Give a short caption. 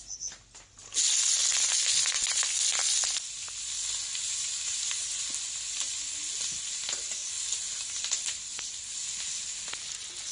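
Sliced onions and green chillies frying in hot oil in an aluminium kadai.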